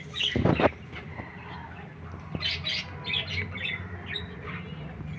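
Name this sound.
bird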